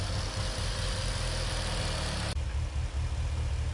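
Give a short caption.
Mitsubishi Lancer Evolution VIII's turbocharged 4G63 four-cylinder idling hot.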